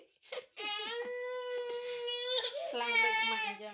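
A baby crying in two long, steady-pitched wails: the first held for nearly two seconds, the second, briefer, after a short break.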